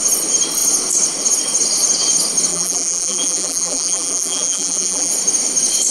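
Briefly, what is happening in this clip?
Night chorus of crickets and other insects trilling steadily in dense, high-pitched pulses.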